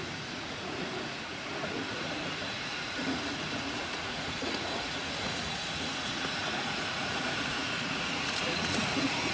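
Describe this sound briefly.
Austerity 0-6-0 saddle tank steam locomotive working a passenger train as it approaches, the sound of the engine and rolling coaches growing steadily louder.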